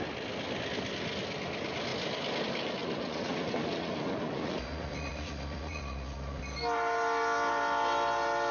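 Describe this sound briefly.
Union Pacific freight locomotive and train rumbling past with wheel and engine noise.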